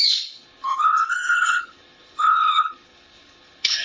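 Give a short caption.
African grey parrot calling: a few short, harsh squawks mixed with three clear whistled notes, the first rising, the last arching up and back down.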